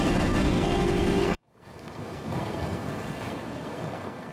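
Steady workshop machinery hum with a few held tones, cut off abruptly about one and a half seconds in. Then a soft surf-like wash of ocean waves swells and slowly fades.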